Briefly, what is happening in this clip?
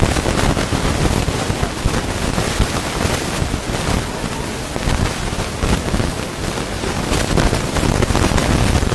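Fireworks display: a continuous dense crackling, like rain, with scattered pops and a few heavier bangs.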